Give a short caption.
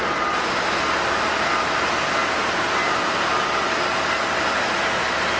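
Jet airliner engines running at steady power: a continuous rushing noise with a few held whining tones over it.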